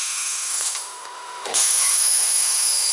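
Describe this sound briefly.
Handheld power saw, apparently a circular saw, cutting through a cedar beam in three stretches with short breaks between them: a loud hissing cut with a high whine that wavers in pitch.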